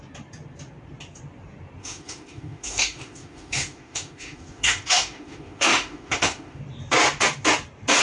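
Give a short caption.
Packing work on a cardboard shipping box.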